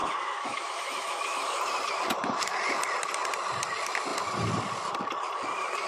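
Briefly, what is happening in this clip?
Electric motor and gearbox of a Huina radio-controlled dump truck whining steadily as it drives loaded over dirt, with scattered crackles and clicks from its tyres rolling over grit and twigs.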